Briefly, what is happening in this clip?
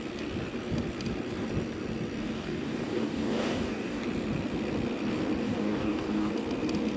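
2021 Scott Spark 970 full-suspension mountain bike rolling down a dirt trail.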